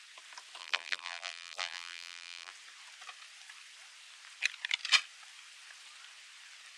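A patter of water drops like light rain, with clusters of louder, sharp, ringing drips about a second in, near two seconds and about five seconds in.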